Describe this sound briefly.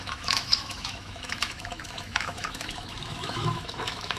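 Water sloshing and gurgling in an opened floor drain, with scattered knocks and clicks from handling the drain's perforated grate and trap, over a steady low hum.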